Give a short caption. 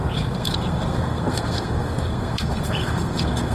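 Vinyl electrical tape being pulled off the roll and wrapped around a wiring connector.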